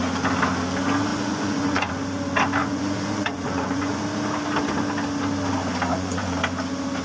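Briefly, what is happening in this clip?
Komatsu PC200 LC hydraulic excavator's diesel engine running steadily under working load while it digs.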